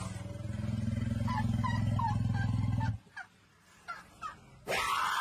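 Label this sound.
elephant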